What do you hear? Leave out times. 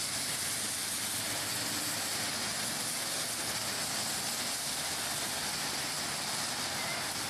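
Steady hiss of traffic driving on rain-wet streets, tyres swishing through water, with no single loud event.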